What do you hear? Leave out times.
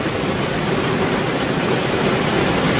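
Heavy rain pouring onto a veranda roof, a steady, even rush of water with no single drops standing out.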